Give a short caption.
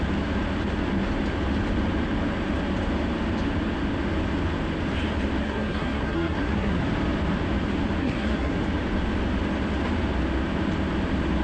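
Coach bus engine and road noise heard from inside the cabin, a steady low rumble.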